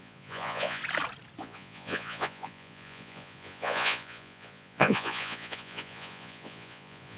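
Sloshing and splashing in shallow water or wet mud, in irregular bursts, with one sharp, louder splash about five seconds in.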